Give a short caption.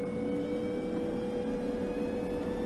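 Audi Q4 e-tron electric SUV driving on the road: a steady hum over tyre and road noise.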